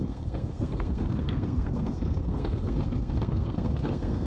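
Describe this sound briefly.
Wind buffeting the microphone at a moving bus's window, over the steady low rumble of the bus travelling along the highway.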